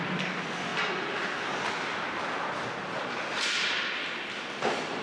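Ice hockey play on the rink: several sharp knocks of sticks and puck, and a hissing scrape of skates on the ice about three and a half seconds in, over the steady noise of the arena.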